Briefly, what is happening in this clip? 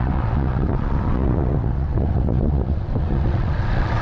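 Wind buffeting the microphone of a bicycle-mounted camera at riding speed, a steady low rumble. Over it, road and traffic hiss swells and fades a few times.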